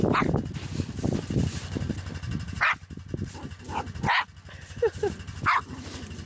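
A small rat terrier barking: about five short, sharp barks spaced a second or so apart, with a couple of fainter short calls between them.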